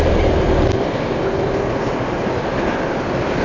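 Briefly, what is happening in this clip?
Ride noise from a motor scooter in traffic: a steady low rumble of engine and passing air.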